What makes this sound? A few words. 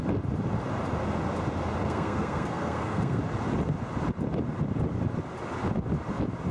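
wind noise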